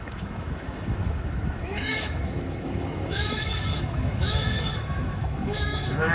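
Lambs bleating: about five short high-pitched bleats roughly a second apart, starting about two seconds in, the last one longer, lower and the loudest.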